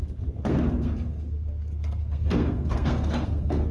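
Steady low drone of the fishing boat's engine, with loud heavy thuds and slams on deck: one under a second in, then three more in quick succession near the end.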